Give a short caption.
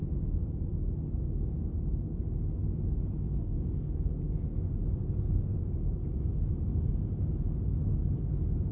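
Steady low rumble of a ferry under way: engine drone mixed with wind buffeting the microphone on the open deck.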